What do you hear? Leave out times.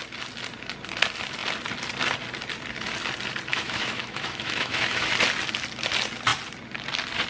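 Plastic salad-mix packaging crinkling and rustling while a portion of salad leaves is taken out by hand, with many small irregular crackles.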